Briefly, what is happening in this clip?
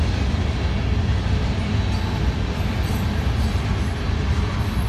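Freight cars of a manifest train rolling past: a steady low rumble of steel wheels on rail, with a few brief, faint wheel squeals.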